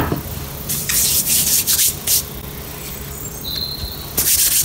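A single knock as a plywood template is set down on a wooden workbench, followed by short bursts of hands rubbing and sliding across a wooden slab's surface.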